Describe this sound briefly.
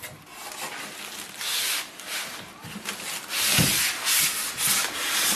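Printer packing being handled: polystyrene foam end blocks and a plastic bag rubbing and crinkling against the printer and cardboard, with several short knocks.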